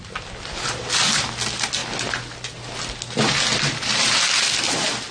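Footsteps crunching on a debris-strewn floor, a few irregular crunches, the loudest about a second and a half and four seconds in.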